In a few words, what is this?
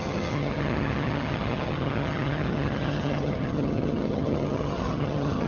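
dirt bike engine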